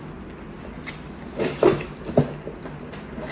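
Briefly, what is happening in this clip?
Metal chopsticks handling sauce-coated tteokbokki rice cakes on a plate.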